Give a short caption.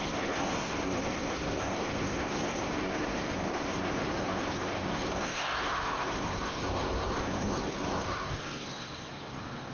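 Oxy-propylene cutting torch hissing steadily as its cutting oxygen burns through steel plate on a CNC table.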